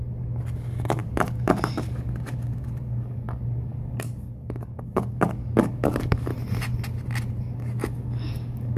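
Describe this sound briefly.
Small plastic toys handled close to the microphone: scattered clicks, taps and scrapes as pieces are moved and a small hinged plastic box is handled, over a steady low hum.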